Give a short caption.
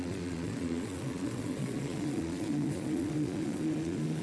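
Steady road traffic rumble.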